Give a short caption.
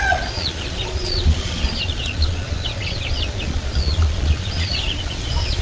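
A brood of half-grown chicks peeping constantly in short high chirps while they peck at grain.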